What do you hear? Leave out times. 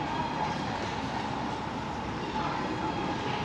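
Town-centre pedestrian street ambience.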